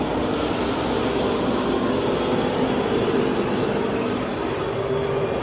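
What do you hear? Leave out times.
Tractor engine running steadily under load, driving a thresher that is threshing pearl millet heads. The tone shifts abruptly a few times.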